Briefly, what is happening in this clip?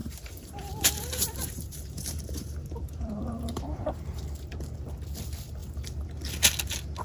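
Chickens clucking now and then while foraging.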